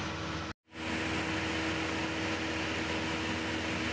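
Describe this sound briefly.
Engine and propeller of a small single-engine propeller airplane running steadily in flight, heard from inside the cabin.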